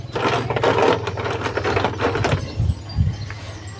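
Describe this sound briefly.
Ice cubes clinking against each other and the plastic water tank as they are dropped in and shuffled by hand.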